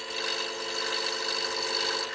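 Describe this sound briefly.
Scroll saw running steadily while its fine blade cuts through a wooden board: an even mechanical hum with the rasp of the blade in the wood, dipping briefly a few times.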